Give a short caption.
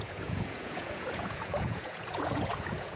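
Steady wind and small-wave water noise.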